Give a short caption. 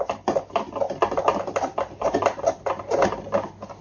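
Small screwdriver working screws back into a plastic flashlight head: runs of light clicks and scrapes of metal on plastic.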